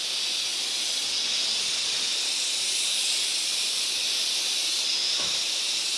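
Steady high-pitched insect chorus of cicadas shrilling in the surrounding trees, an unbroken hiss with no pauses.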